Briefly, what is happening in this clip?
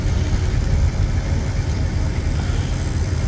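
Electric motor and geared drivetrain of a 1/24-scale SCX24 rock crawler running steadily as it climbs a rock ledge, a faint whine over a constant low rumble.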